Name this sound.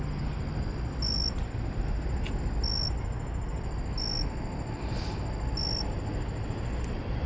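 cricket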